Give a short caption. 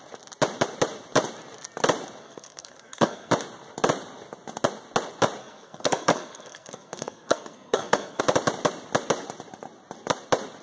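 Fireworks and firecrackers going off.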